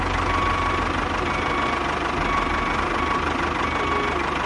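Tractor engine running steadily: a low rumble with a faint high whine above it.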